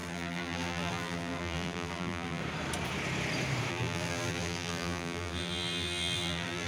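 Street traffic noise: a steady low rumble that swells through the middle as a vehicle passes and eases off near the end.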